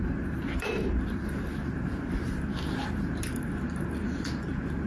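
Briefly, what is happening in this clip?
Glass bottle being picked up and handled.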